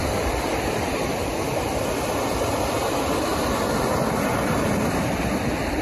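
Ocean surf breaking and washing up a sandy beach, a steady rush of water that swells a little about five seconds in.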